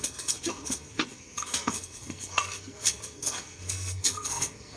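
Irregular clicks, knocks and scuffles from handling a Muscovy duck as it is carried into a concrete pen and put down.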